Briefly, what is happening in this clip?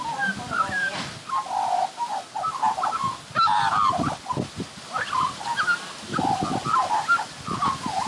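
Young Australian magpie singing: a long, rambling run of short warbling notes that jump up and down in pitch, with barely a pause.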